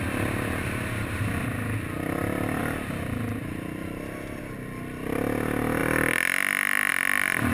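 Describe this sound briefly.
Yamaha Grizzly 700 ATV's single-cylinder engine being ridden hard, its pitch rising and falling with the throttle. There are three loud surges.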